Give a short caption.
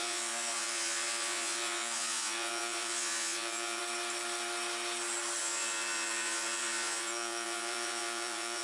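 Bench grinder spinning a wire wheel while hand-forged iron chest handles are held against it, the steel bristles scrubbing the metal clean. A steady motor hum under a scratchy hiss.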